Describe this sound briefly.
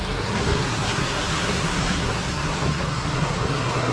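Steady street traffic: motorcycle and car engines running and passing by on a city road close by, with a constant low rumble.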